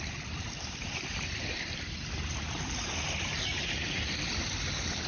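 Small waves washing onto a sandy beach, with wind rumbling on the microphone as a steady low buffeting.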